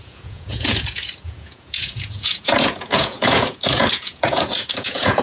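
Plastic clicks and taps from handling a model railway breakdown crane and fitting its parts into a vacuum-formed plastic packaging tray: a few faint ticks at first, then a quick run of light clacks from about one and a half seconds in.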